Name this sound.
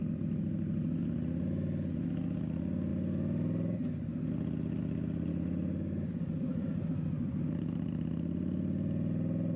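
motorcycle engine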